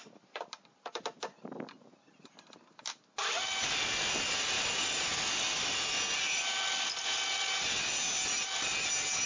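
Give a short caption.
Power driver running in short bursts of rapid clicking as screws are driven, fastening pine legs to a table frame.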